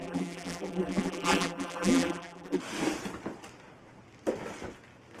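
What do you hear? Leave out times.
Cardboard shipping box being handled and opened by hand.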